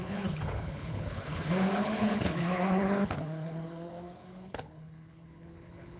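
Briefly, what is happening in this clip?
Rally car engines accelerating hard up through the gears. The pitch climbs and drops back at each upshift.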